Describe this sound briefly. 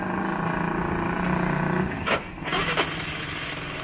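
Motor vehicle engine running, its pitch drifting up and down.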